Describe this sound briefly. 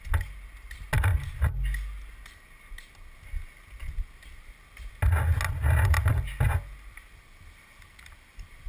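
Tree climber going up a poplar trunk on climbing spikes: irregular knocks and low thumps as the spikes kick into the bark and the gear strikes the trunk, some single and some in short clusters.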